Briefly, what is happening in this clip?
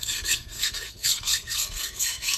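Nitro-V steel gyuto knife being sharpened on a wet 1000-grit Shapton Kuromaku whetstone.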